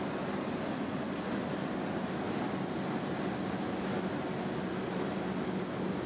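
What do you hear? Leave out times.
A vacuum sweeper truck running: steady rushing noise from its suction system and engine with a faint steady hum, as it cleans the joints of brick permeable pavers.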